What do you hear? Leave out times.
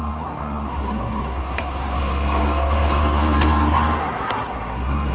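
Nissan GT-R's twin-turbo V6 accelerating hard past at close range.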